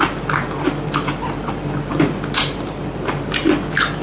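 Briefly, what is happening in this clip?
A person chewing a mouthful of food.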